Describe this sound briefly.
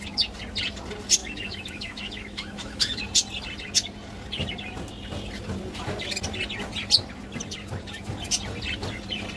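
Many short crinkles and rustles of a KitKat bar's plastic wrapper and thin inner foil being opened and handled, as the chocolate-coated wafer fingers are broken apart by hand.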